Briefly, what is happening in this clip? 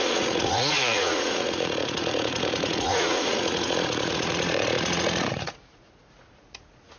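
Husqvarna 51 50cc two-stroke chainsaw running with no load, revved up and back down to idle several times and held at high revs in between.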